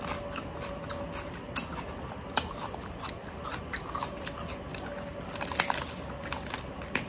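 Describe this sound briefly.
Close-miked chewing and crunching of crispy deep-fried pork knuckle skin and fresh lettuce.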